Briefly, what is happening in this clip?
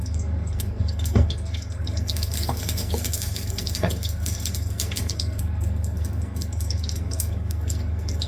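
Hot oil sizzling and crackling in a nonstick frying pan, with chicken strips going in to fry.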